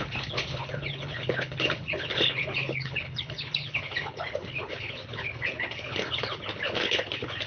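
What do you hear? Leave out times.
A flock of young chickens peeping and cheeping continuously while they feed, with many quick pecking taps and scuffles mixed in.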